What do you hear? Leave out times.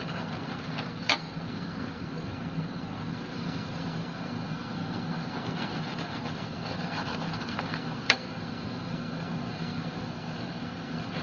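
Steady machine hum of kitchen equipment, with scratchy rasps of a knife cutting through crisp sugar-coated churros. A couple of sharp clicks come from the knife meeting the wire rack.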